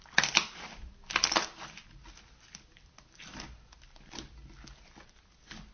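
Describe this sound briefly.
Hands stretching, folding and pressing thick pink slime in a glass baking dish: sticky crackling as the slime tears and pops out trapped air. It comes in short bursts.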